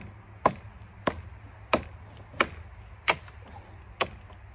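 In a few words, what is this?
saw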